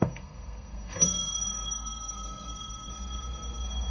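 A push-button click, then about a second later a single bell ding from an elevator hall-lantern panel. The ding rings on for several seconds, fading slowly, as the down-direction arrow lights.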